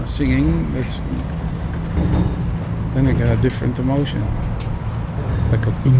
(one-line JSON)
{"title": "Schenkkade, Binckhorst, Den Haag - TL-Interviews#2, Binckhorst. Den Haag", "date": "2012-05-25 12:51:00", "description": "Interviews about surrounding sounds on Schenkviaduct. Binckhorst. Den Haag", "latitude": "52.08", "longitude": "4.33", "altitude": "1", "timezone": "Europe/Amsterdam"}